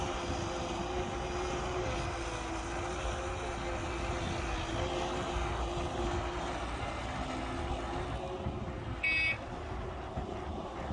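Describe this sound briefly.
Heavy diesel machinery running steadily, an excavator loading a dump truck.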